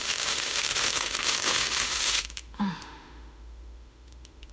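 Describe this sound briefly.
Thin plastic packaging crinkling as a clear bag is pulled off a small silicone mould.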